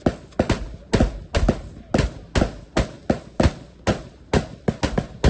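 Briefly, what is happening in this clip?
Rifle gunfire.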